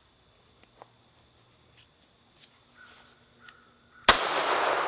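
A single shot from a SIG Mosquito .22 LR pistol about four seconds in, a sharp crack followed by about a second of echo off the surrounding trees.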